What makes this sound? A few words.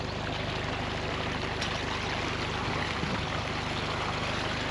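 water pump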